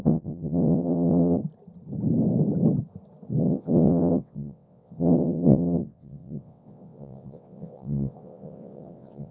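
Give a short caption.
Muffled underwater sloshing and rushing of water, heard through a waterproof phone case moving through shallow seawater.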